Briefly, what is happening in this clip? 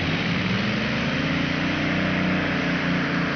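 Modified pulling tractor's engine at full power hauling the weight sled.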